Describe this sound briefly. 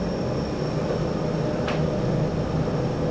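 Kone traction lift running, heard from inside the glass car as a steady mechanical hum.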